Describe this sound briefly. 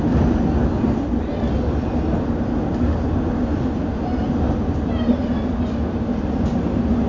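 London Underground train running.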